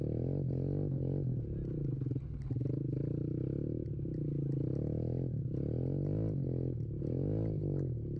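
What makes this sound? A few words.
motorcycle engine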